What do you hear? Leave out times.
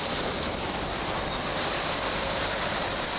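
Loud, steady din of ore processing machinery at a gold mine plant, a continuous mechanical rumble and hiss with a faint steady hum running through it.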